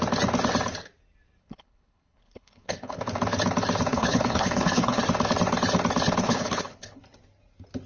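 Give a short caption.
Domestic sewing machine stitching a seam, joining the sleeve to the kurti body, in four runs with short pauses between.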